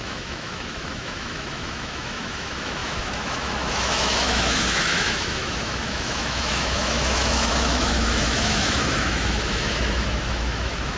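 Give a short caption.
Steady rush of a flooded, fast-flowing river.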